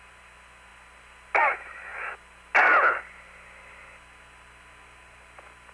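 Apollo air-to-ground radio link with a steady hiss and hum. A man's voice breaks in twice over it, about one and a half and two and a half seconds in, with two brief grunt-like vocal sounds.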